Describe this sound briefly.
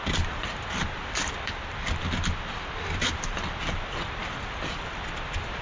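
Knife blade shaving curls off a stick of split firewood to make a feather stick: about half a dozen short, sharp scrapes at uneven intervals.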